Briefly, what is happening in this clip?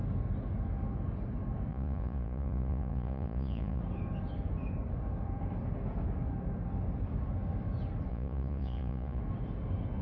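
Container ship's engine giving a steady low rumble as the ship sails past, with a few short high chirps over it.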